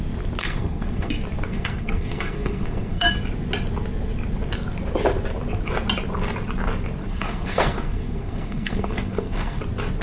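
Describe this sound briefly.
Metal fork clinking and scraping against a plate and a glass salad bowl.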